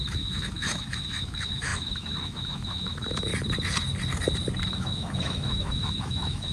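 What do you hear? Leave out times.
Two rabbits chewing apple at close range: a quiet run of fine crunching clicks as their teeth work through the fruit. Behind it, an insect trills steadily at a high pitch.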